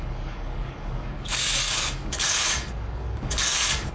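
WD-40 aerosol can sprayed through its red straw onto the rusted jack, in three short hissing bursts of about half a second each, the last near the end.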